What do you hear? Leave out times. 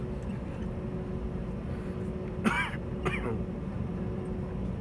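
Steady drone of a jet airliner's engines and cabin, with a constant humming tone.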